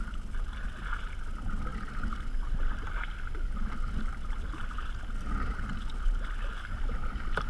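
Water lapping against the hull of a kayak drifting on choppy water, with wind buffeting the microphone in a steady low rumble.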